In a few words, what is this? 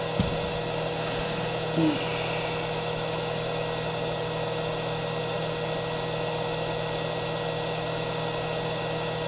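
hum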